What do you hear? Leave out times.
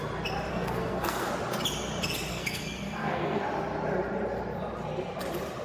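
Badminton rally: sharp racket strikes on the shuttlecock and short shoe squeaks on the court mat, echoing in a large hall, with voices in the background.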